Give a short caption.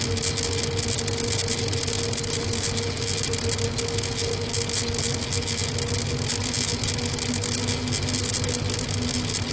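Webcam microphone hiss with dense, fine crackling and a steady low hum.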